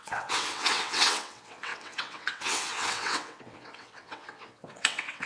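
A person slurping long strands of spicy food, shredded tripe and omasum, from a bowl held to the mouth: two long slurps of about a second each, then quieter chewing with short clicks near the end.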